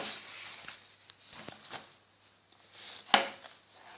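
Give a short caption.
Handling noise of the unicycle and the camera close up: a low rustle with scattered clicks and three sharp knocks.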